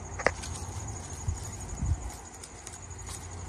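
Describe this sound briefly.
Insects trilling in a steady high-pitched tone.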